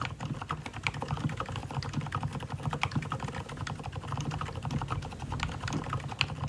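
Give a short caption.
Fast, continuous typing on an Mstone Groove T87A tenkeyless mechanical keyboard fitted with tuned Gateron silent brown switches: a dense run of key strokes.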